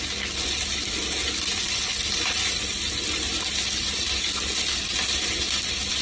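Brussels sprouts sizzling in a frying pan: a faint, steady crackling hiss with scattered small pops.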